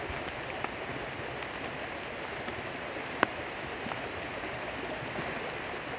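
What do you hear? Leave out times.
Steady rush of a swollen, muddy stream flowing past.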